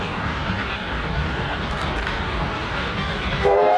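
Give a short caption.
K-class steam locomotive working hard up a steep grade, its exhaust and running gear giving a steady rumbling noise.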